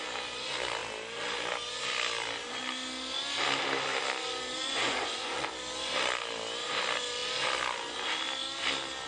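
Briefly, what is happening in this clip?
Nitro glow-engine radio-controlled helicopter flying aerobatics: the engine and rotor buzz, and the pitch keeps rising and falling as it manoeuvres.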